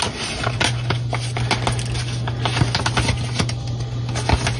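Paper envelope rustling and crinkling as a tightly packed envelope is worked open by hand: irregular small clicks and crackles, the sharpest a little under a second in. A low steady hum runs under it from about half a second in.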